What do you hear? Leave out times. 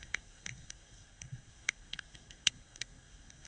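Light metallic clinks and jingles at an irregular pace, from a walking tracking dog's harness and leash hardware, over a faint low rumble.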